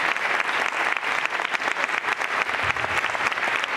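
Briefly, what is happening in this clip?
Audience applauding, a dense steady clapping that keeps going without a break.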